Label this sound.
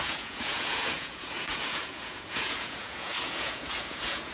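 handling noise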